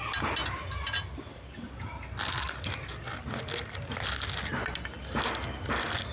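Seeds being scraped out of a halved raw green papaya: irregular soft, crunchy scraping, with a few light clicks of seeds dropping into a steel bowl early on.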